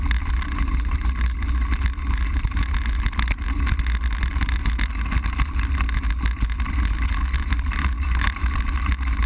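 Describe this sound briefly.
Mountain bike rolling over a loose gravel track: a steady, loud rumble and rattle of tyres on stones and frame vibration, picked up by a mounted action camera that rides along with it.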